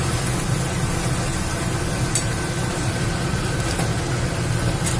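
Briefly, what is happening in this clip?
Spice paste of onion, garlic and green chilli with turmeric frying in oil in a pan, sizzling while a spatula stirs and scrapes it, with occasional light clicks. A steady low hum runs underneath.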